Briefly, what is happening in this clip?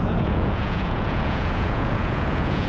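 Wind rushing over the microphone of a helmet camera on a skydiver descending under an open parachute canopy.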